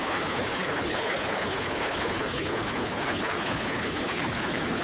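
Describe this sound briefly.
Steady rush of wind and road noise on a motorcycle-mounted camera's microphone as a Ducati Scrambler cruises at speed, with no changes in pace.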